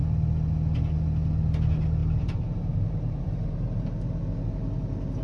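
JCB 4CX backhoe loader's four-cylinder diesel engine running steadily, heard from inside the cab. Its hum eases off a little about two seconds in, with a few faint clicks.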